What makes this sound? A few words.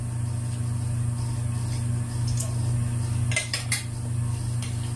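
dishes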